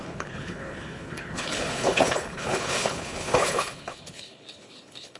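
Rustling and sharp clicks from a pliers-type tool and a plastic connector being worked on the end of a solar panel cable, loudest around two and three and a half seconds in, over steady low background noise that drops away near the end.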